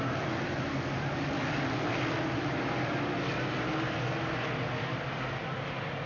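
A field of dirt modified race cars' V8 engines running hard together at racing speed, a loud, steady drone of many overlapping engines that eases slightly near the end as the pack moves away down the track.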